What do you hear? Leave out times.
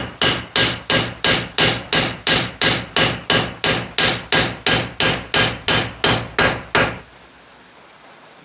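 Hammer striking a hatchet that is being fitted onto its wooden handle. Two single blows come first.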